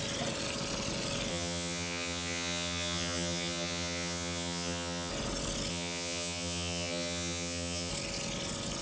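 2B mortar spraying machine running as mortar is sprayed from the hose gun onto a brick wall: a loud, steady hissing rush with a constant hum underneath.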